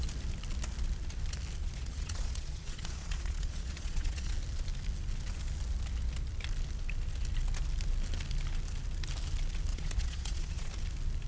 내리는雪＿overnight snowfall
Winter 2020/21